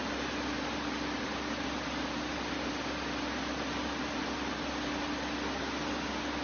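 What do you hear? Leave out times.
Diesel engine of a Sanrock R86 hydraulic DTH surface drill rig, a Yuchai 58 kW unit, running steadily with a constant hum while the hydraulics move the drill boom.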